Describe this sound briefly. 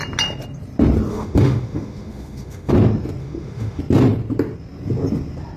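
Irregular metallic knocks and clinks as an aluminium motorcycle cylinder block and piston are handled, set down and turned over on a steel workbench, about a dozen in all.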